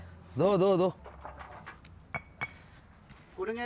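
A voice speaking or calling out briefly, with a few light knocks and clinks in the pauses, and more speech starting near the end.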